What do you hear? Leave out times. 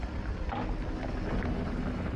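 Mountain bike rolling over a rough gravel trail: tyres crunching over loose stones and the bike rattling, in a steady stream of small clicks and knocks.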